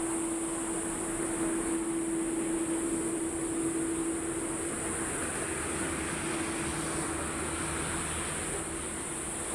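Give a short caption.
Boeing 787-10 airliner taxiing with its jet engines at idle.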